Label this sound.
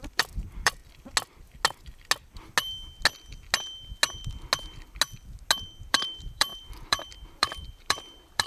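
hammering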